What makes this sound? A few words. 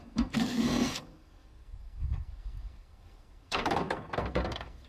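cordless drill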